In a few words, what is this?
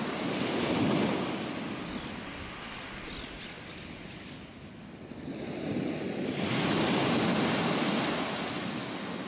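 ocean waves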